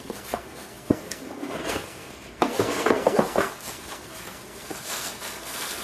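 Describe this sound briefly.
Handling of a cardboard gift box and its packaging: the lid is put on with a few light knocks.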